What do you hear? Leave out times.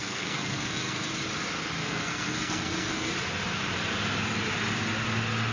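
Street traffic with small motorbike engines running.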